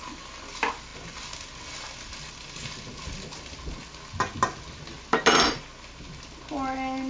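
Diced potatoes and onions frying in oil in a pot, a steady low sizzle, while a metal spoon stirs them. The spoon clacks sharply against the pot's side several times, clustered about four to five seconds in.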